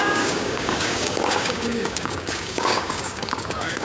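Tennis rally on a clay court: a racket strikes the ball about every second and a half, four crisp hits in all.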